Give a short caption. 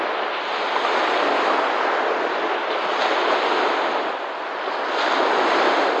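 Small waves washing onto a lakeshore.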